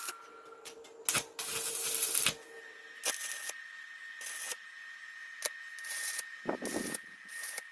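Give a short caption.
Electric welder tack-welding steel bicycle-frame tubing: a string of short crackling arc bursts.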